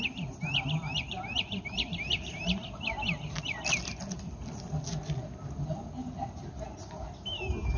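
A songbird chirping: a quick series of short, high chirps, about four a second, for the first three and a half seconds, then one longer slurred falling note near the end. Two sharp clicks fall between them.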